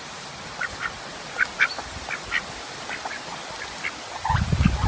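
Indian runner ducks giving short quacks again and again while foraging. About four and a half seconds in, a louder low rumbling noise sets in.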